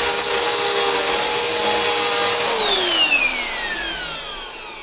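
Bissell bagless upright vacuum cleaner running steadily with a motor whine as it sucks up spilled sugar from a hardwood floor. It is switched off about two and a half seconds in, and its whine falls in pitch and fades as the motor spins down.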